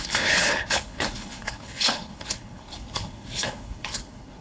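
A deck of tarot cards handled by hand: a short shuffling rustle near the start, then scattered soft snaps and slaps as cards are drawn from the deck and laid down on the spread.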